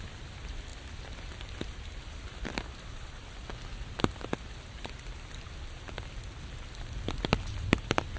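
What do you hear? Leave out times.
Steady rain falling on an umbrella overhead, a constant hiss with scattered sharp ticks of single drops striking the canopy.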